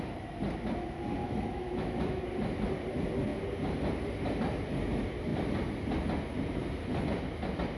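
Train noise at a railway platform: a steady rumble with many irregular clacks.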